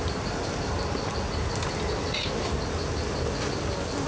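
Insects chirping in a steady, even pulse, with one short scrape of a metal ladle in the wok about two and a half seconds in.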